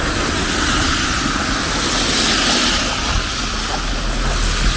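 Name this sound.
traffic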